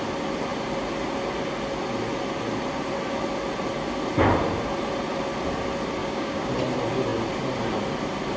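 Steady hum of a Samsung SL-25/1000 CNC lathe's running machinery, with a faint steady tone in it. A single sharp thump stands out about four and a half seconds in.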